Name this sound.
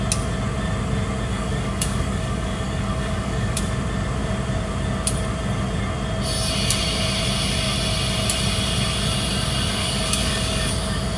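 diesel locomotive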